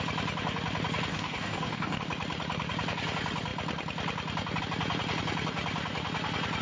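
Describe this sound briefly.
Diesel-driven circular sawmill running steadily while its large disc blade rips a small teak log into battens. The cutting noise rides over the engine.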